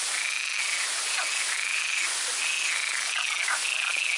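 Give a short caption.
Frogs calling.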